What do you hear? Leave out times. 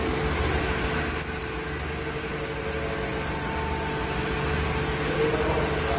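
Four-car passenger train pulling into the station and slowing to a stop.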